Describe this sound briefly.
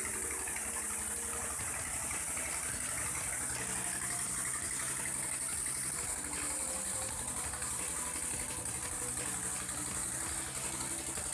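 Diesel engine running steadily as it drives a tube well pump, with water gushing and splashing out of the outlet pipe into a concrete channel.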